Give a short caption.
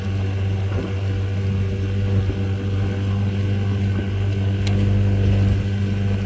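Outboard motor of a small boat running steadily under way.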